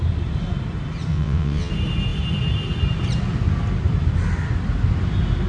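Birds calling outdoors: a few sharp, high, quick chirps and some thin whistled notes over a steady low rumble.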